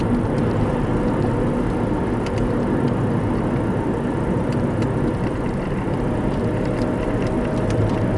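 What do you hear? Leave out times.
Steady road and engine noise of a car cruising at a constant speed, heard from inside the cabin.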